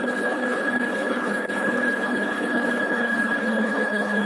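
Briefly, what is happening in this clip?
Self-propelled crop sprayer running down the road, heard from inside its cab.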